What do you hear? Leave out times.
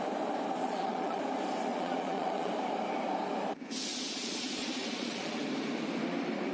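Metro train running through a tunnel.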